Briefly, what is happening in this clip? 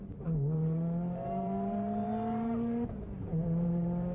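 Nissan S15's SR20 four-cylinder engine under hard acceleration through a custom-made exhaust, heard from inside the cabin.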